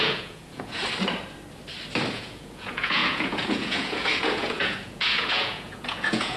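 Metal baking trays of bread rolls sliding and scraping into the shelves of a bakery oven, in about half a dozen separate scrapes and clatters.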